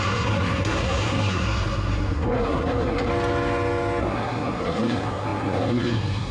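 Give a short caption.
Lionel toy electric trains running: motor whines rise and fall in pitch as the trains speed up and slow down.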